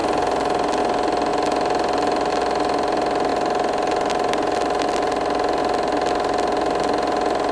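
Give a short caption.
35mm film projector running: a steady mechanical whirr with a constant hum and light clicking from the film transport.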